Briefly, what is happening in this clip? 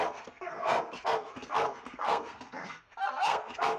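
Pit bull barking excitedly at a laser pointer's dot.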